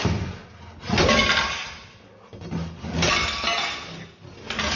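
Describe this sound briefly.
A long-handled steel floor scraper is driven under ceramic floor tiles in about five rough strokes, grating over the mortar bed as the tiles crack and break loose with a clinking, breaking sound.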